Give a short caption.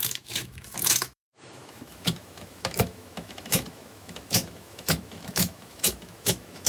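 Hands squishing and pressing glossy slime, making sticky clicks and pops.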